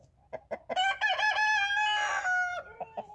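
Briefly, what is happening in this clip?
Rooster clucking in a fast run of short clucks.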